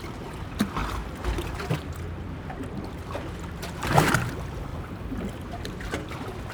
Hightide waves slopping against the wall, Queen Street Place, London, UK - Hightide waves slopping against the embankment
The Thames is a fast flowing river and tides rise and fall surprisingly quickly. At this point you are extremely close to the water and can feel strength of the current and its powerful flow.